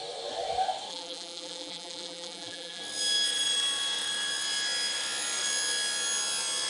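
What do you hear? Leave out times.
Table saw starting and running steadily.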